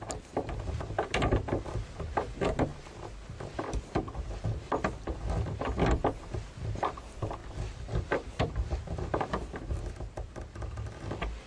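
Irregular clicks and knocks, about one or two a second, of hand tools and a metal door bolt being worked on a wooden plank door, as the bolt is unscrewed or refitted.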